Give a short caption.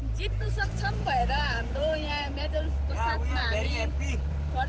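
A utility jeep's engine idling under people's voices.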